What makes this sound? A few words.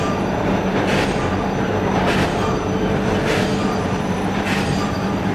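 bag making machine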